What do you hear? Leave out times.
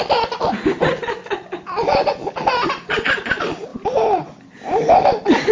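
Baby laughing in several bouts with short pauses between.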